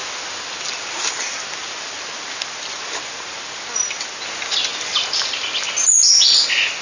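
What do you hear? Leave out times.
Forest birds chirping and calling over a steady background of insects.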